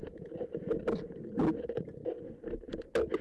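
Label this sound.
underwater splashing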